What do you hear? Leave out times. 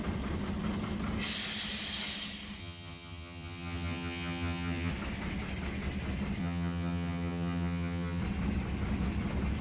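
Mercedes-Benz Atego 2628 mixer truck's diesel engine idling steadily.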